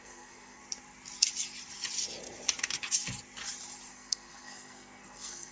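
Old paper pages of an instruction manual being turned and handled: an irregular run of crisp crackles and clicks, with a soft thump about three seconds in.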